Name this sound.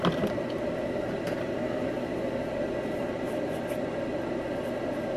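brush scrubbing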